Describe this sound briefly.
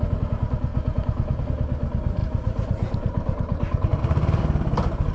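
Royal Enfield Hunter 350's single-cylinder engine running steadily under way.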